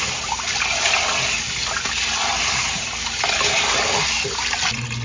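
Tap water running into a stainless steel bowl of basmati rice while hands swish and rub the grains to wash them. The steady splashing cuts off near the end.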